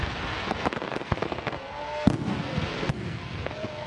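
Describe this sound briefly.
Fireworks display: a dense crackle of bursting stars with a string of sharp bangs from shells exploding overhead.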